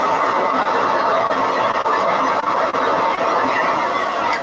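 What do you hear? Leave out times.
Handheld hot-air dryer blowing steadily to dry wet paint on a wooden cutout.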